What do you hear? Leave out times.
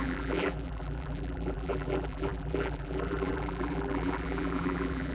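Pencil sketching on paper on a clipboard.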